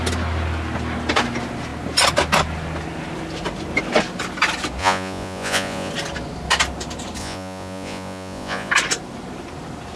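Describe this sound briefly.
Irregular metallic clicks and clinks of hand tools and parts being handled in the engine bay during a spark plug change, with a few sharper knocks.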